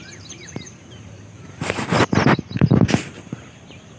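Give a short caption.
Birds calling in the trees, with short chirps and rising-and-falling whistles.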